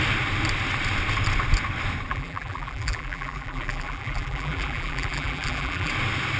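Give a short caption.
Wind buffeting a bike-mounted camera's microphone as a mountain bike rolls fast down a loose gravel trail, with a steady rumble of tyres on gravel and many small knocks and rattles.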